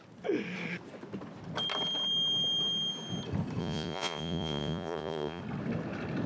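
Yanmar marine diesel engine panel: the alarm buzzer sounds a high steady tone for about a second and a half as the key is switched on. Then the engine runs low and steady, with a few sharp clicks.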